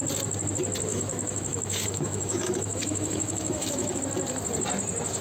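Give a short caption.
Crickets chirping in a steady high trill, with scattered light taps and clicks over it.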